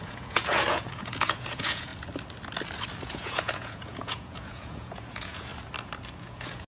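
A golden retriever puppy's claws scrape and click on a plastic patio chair as it scrambles onto the seat. A run of short scratches and taps is heard, the loudest about half a second in.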